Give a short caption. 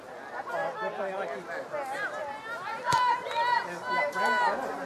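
Overlapping voices of spectators and players talking and calling out at a distance on an outdoor soccer field.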